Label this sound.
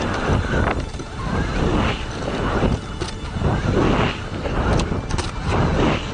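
wind noise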